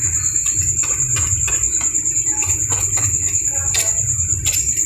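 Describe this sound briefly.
A cricket trilling steadily at a high pitch, over a low hum, with light irregular clicks from a fork pricking pizza dough against a metal baking tray.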